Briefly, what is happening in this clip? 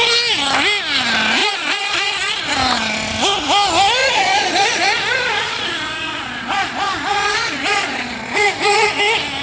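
Losi 1/8-scale nitro RC buggy's Go-Tech .21 two-stroke glow engine, a high-pitched whine that revs up and down again and again. It drops off sharply on the lift-offs and climbs back under throttle.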